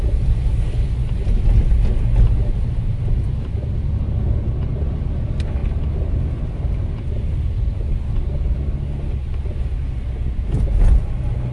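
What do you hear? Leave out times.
Car driving on a rain-soaked road, heard from inside the cabin: a steady low rumble of engine and tyres with a hiss of water spray from the wet road.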